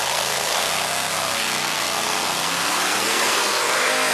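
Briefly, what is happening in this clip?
Supercharged engine of a super modified two-wheel-drive pulling truck at full throttle, dragging the sled down the track.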